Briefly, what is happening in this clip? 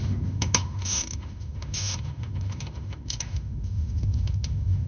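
Ratchet wrench with an extension and hex socket undoing throttle-body screws.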